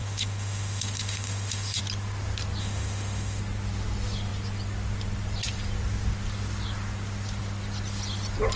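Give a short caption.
Hand pruning shears snipping branches: scattered sharp clicks and snaps, some in a quick run of several, over a steady low hum.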